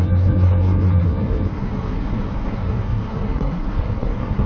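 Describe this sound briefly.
1965 Chevrolet Corvair's air-cooled flat-six pulling away.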